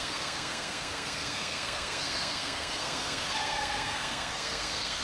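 Steady rushing noise of an indoor tropical aviary, with a few faint bird calls above it, around one and a half and three and a half seconds in.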